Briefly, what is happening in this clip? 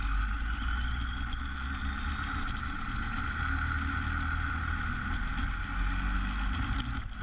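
Radio-controlled car driving on pavement, heard from a camera mounted on the car: steady rumble from the tyres and wind, with a motor whine that rises in pitch several times as the car speeds up.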